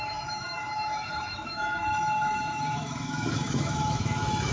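D19E diesel-electric locomotive approaching a level crossing: its engine rumble grows louder from about three seconds in. A steady, high-pitched warning tone sounds throughout.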